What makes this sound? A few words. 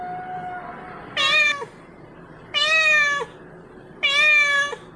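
cat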